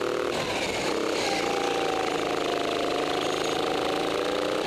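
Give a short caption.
Go-kart engine running under throttle, its note rising and falling with speed.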